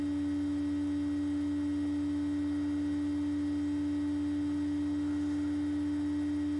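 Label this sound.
electrical hum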